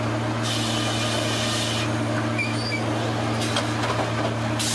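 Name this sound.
sawmill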